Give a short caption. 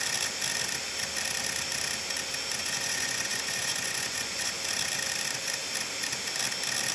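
Seagate Medalist 8630 (ST38630A) hard drive running with its cover off: a steady high whine from the spinning platter under a rapid, continuous ticking and clattering of the head actuator seeking back and forth. The drive is thrashing because several large files are being written to many parts of the disk at once.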